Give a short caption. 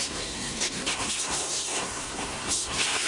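High-pressure water jet from a pressure washer hissing steadily as it sprays a Honda Activa scooter's plastic body panels, splashing onto the wet concrete floor.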